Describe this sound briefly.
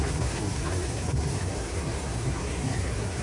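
Maple sap at a hard boil in a wood-fired evaporator pan: a steady, rain-like bubbling crackle over a low steady rumble.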